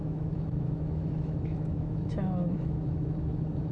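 Steady low hum of a car's engine idling, heard from inside the stationary car's cabin.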